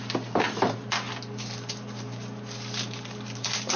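Thin plastic wrapping crinkling and rustling as it is handled and opened, with a few sharp crackles about half a second to a second in and a cluster near the end. A low steady hum sits underneath.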